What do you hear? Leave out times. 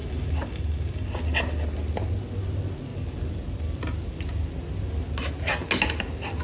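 Spatulas scraping and tapping against a nonstick pan as masala-coated chicken pieces are lifted out, with the nearly dry masala still sizzling in the hot pan. The scrapes come irregularly.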